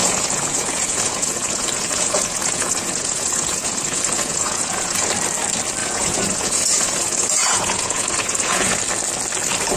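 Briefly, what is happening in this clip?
Pumpkin curry sizzling in an aluminium wok as it cooks down and thickens, stirred with a slotted metal spatula that clinks and scrapes against the pan several times.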